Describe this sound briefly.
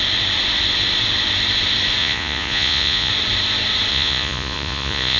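Honda TRX400EX quad's single-cylinder four-stroke engine running under way, with wind and gravel-road noise over a helmet-mounted camera.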